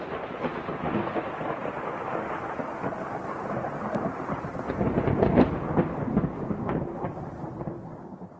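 A long roll of thunder, loudest a little past halfway through and dying away at the end.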